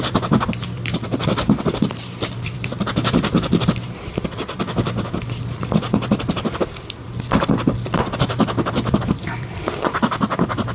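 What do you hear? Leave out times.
Scratching the coating off a lottery scratch-off ticket: clusters of quick scraping strokes with short pauses between them, over a steady low hum.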